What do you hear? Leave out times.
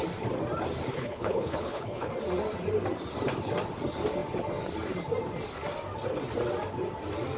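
Narrow-gauge steam train heard from an open passenger car: wheels clattering on the rails.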